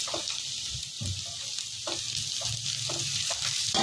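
Sliced green bell peppers sizzling in hot oil with onions and garlic in a kadhai, stirred with a silicone spatula: a steady high hiss with many small taps and scrapes, and a sharper scrape near the end.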